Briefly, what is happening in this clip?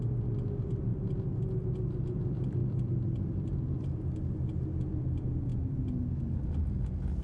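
Car engine and road noise heard from inside the cabin while driving at speed, a steady low hum with a tone that slowly wanders in pitch.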